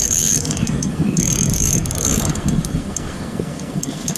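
Spinning reel being cranked to bring in a hooked bluegill, its gears giving a high whir that runs in spells with short pauses and a few ticks near the end.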